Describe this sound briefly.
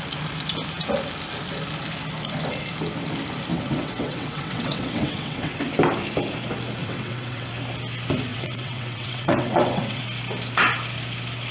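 Flour-coated chicken pieces frying in a pot of hot oil, giving a steady sizzle.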